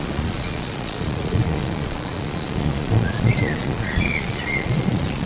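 Steady rain falling on foliage with a low rolling rumble underneath. A bird gives a few short rising chirps in the second half.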